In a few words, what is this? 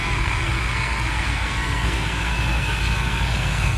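dump truck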